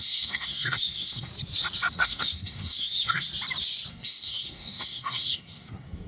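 Young long-tailed macaque screaming, loud and shrill, in several long bouts as an adult bites and pins it: distress screams of a monkey under attack. The screaming stops about five and a half seconds in.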